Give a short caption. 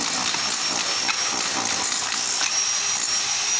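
Handheld electric demolition hammer chipping plaster off a brick wall, its motor whining over the hammering.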